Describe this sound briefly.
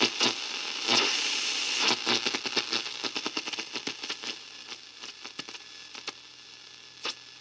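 Sanyo Campanetta 7-band radio hissing and crackling with static as its dial is tuned across the shortwave band, finding little but noise.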